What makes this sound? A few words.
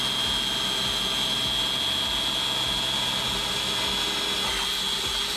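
rotary tool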